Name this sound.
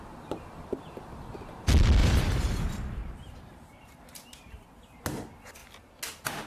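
crash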